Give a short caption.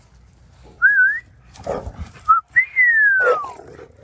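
A person whistling to call dogs: a short rising whistle, a brief note.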